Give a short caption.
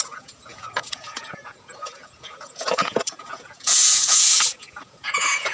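Chickens clucking and a rooster crowing in pitched, wavering calls, among scattered clicks and knocks from handling a corded power drill and plywood panels.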